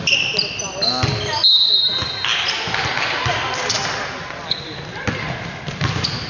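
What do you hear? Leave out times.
Live basketball game in a large gym: a basketball bouncing on a hardwood court, sneakers squeaking in short high chirps, and indistinct shouts from players and coaches.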